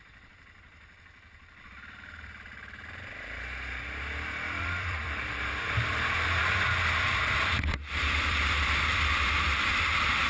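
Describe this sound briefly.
Motorcycle riding off and picking up speed.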